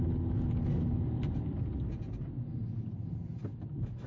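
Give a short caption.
Car engine and road noise heard from inside the cabin, a steady low hum while driving uphill.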